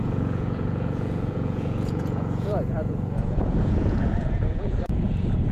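A steady low engine drone with an even stack of tones runs throughout. Rougher low rumble and knocking join it in the second half.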